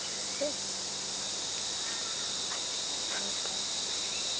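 Steady high-pitched drone of insects in the summer heat, with faint voices in the distance.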